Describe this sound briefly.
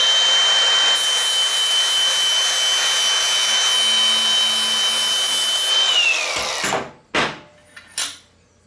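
Cordless angle grinder running steadily under load with a high whine, grinding the thin-wall hydraulic line down to clean metal.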